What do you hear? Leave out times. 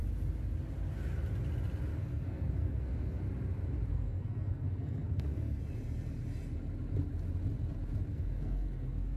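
A car driving through town streets: a steady low rumble of engine and road noise, with the engine note slowly rising and falling as it speeds up and slows down.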